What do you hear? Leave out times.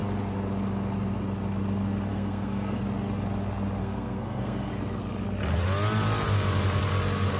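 String trimmer running with a steady, even hum.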